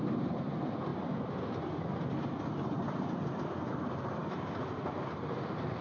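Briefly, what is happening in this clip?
A train running along its track, a steady, even running noise of wheels on rails.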